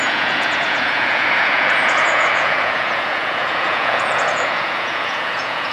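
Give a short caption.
Jet engines of an Airbus A321-231, IAE V2500s, running as the airliner rolls out along the runway after landing.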